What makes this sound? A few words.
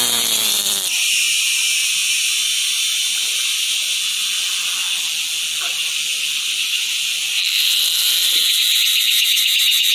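insects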